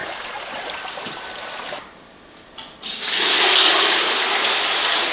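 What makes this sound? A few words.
pouring water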